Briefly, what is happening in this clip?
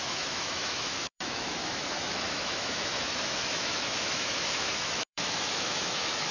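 Krka waterfalls' cascades rushing.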